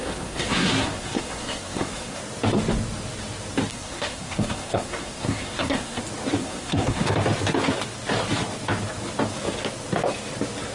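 Irregular taps, clicks and short rustles of things being handled close to the microphone, with a louder bump near the end.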